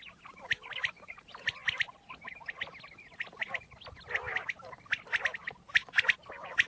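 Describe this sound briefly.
Common quail calling.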